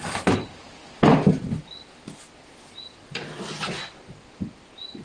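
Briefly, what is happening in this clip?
Plywood boards being handled and set against a cabinet carcass.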